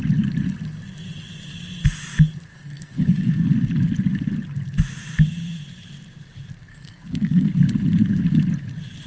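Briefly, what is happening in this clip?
Scuba diver breathing through a demand regulator underwater: a short hiss on each inhale.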